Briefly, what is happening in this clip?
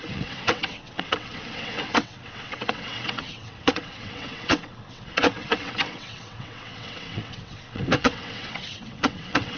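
Sewer inspection camera's push cable being fed by hand down a cast iron drain line.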